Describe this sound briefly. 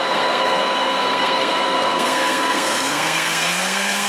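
Firefighters' powered rescue equipment running with a steady mechanical whine.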